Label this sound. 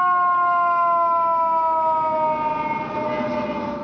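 fire engine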